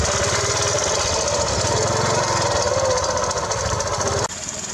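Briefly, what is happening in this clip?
Small motorcycle engine running as the bike is ridden, its pitch rising and falling with the throttle.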